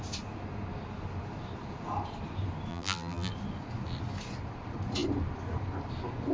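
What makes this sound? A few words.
pigeon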